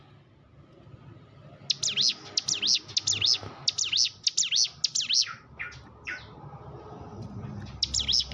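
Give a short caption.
Ciblek gunung, a prinia, singing in its full 'ngebrem' style.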